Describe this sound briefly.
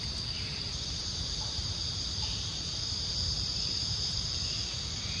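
Tropical forest ambience: insects trilling steadily in a high, continuous shrill chorus.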